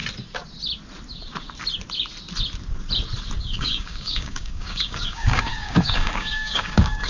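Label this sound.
bird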